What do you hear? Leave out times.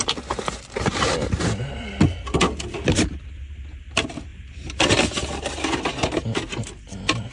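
Close handling noise: irregular rustling, crinkling and sharp clicks as the recording phone is set down and the packaging is handled.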